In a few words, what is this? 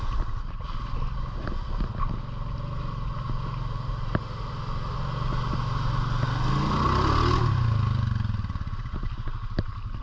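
ATV engine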